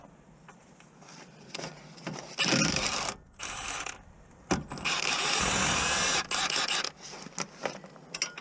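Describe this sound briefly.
Cordless power tool worked on the front suspension bolts in short bursts.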